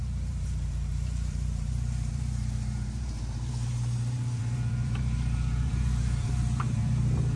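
Ferrari SF90's twin-turbo V8 idling with a steady low hum, growing slowly louder as the car's rear draws near.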